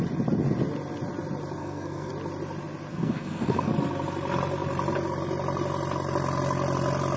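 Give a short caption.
JCB backhoe loader's diesel engine running steadily while the backhoe arm digs into the soil.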